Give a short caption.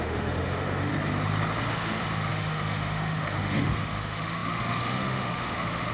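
Carelift Zoom Boom 10056 telehandler's diesel engine running as the machine drives and turns.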